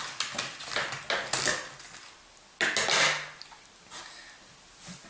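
Plastic packaging crinkling and rustling as hands rummage in a cardboard toy box, with a louder crinkle about two and a half seconds in.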